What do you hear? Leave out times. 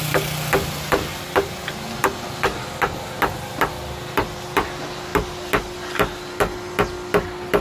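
Wood-carving chisel being struck repeatedly to cut a design into wood.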